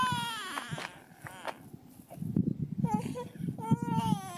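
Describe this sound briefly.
Toddler crying after falling face-first.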